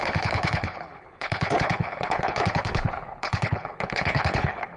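Close, rapid automatic gunfire in three long bursts of about ten shots a second, with short lulls about a second in and about three seconds in.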